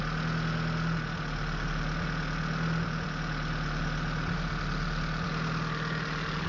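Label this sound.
car engine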